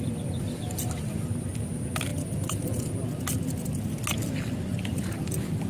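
Steady low background noise, broken by a handful of sharp clicks between about two and four seconds in; the clicks about two and a half and four seconds in are the loudest.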